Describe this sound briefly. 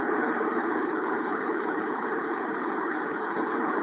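Communications receiver in FM mode giving a steady, muffled static hiss from its speaker while tuned across the UHF military satellite band near 250.5 MHz, with no voice or carrier coming through.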